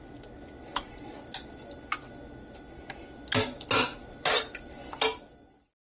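Metal spoon knocking and clinking against a speckled enamel roasting pan while spreading sauce: a series of sharp clicks, the loudest about four seconds in. The sound cuts off suddenly about five and a half seconds in.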